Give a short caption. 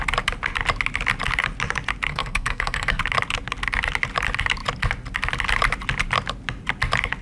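Continuous typing on a FancyAlice 66 mechanical keyboard with a stacked acrylic case, lightly lubed JWK Epsilon linear switches and dye-sub PBT KCA-profile keycaps: a fast, steady run of key clacks with only brief pauses.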